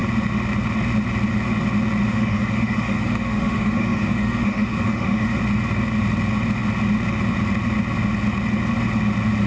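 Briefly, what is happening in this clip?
Piston engine and propeller of a Zlin aerobatic aircraft droning steadily as heard from inside the cockpit, loud throughout.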